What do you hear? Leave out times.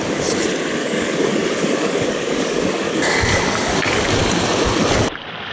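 Rushing shallow river riffle, with footsteps on loose river cobbles.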